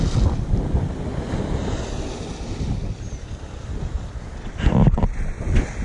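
Wind buffeting the microphone over choppy sea water washing and splashing close below, with a brief louder burst about five seconds in.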